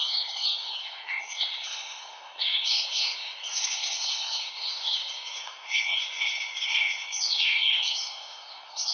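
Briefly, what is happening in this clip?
Chorus of several songbirds singing and chirping over one another in quick, overlapping high phrases and trills, over a steady faint background hiss.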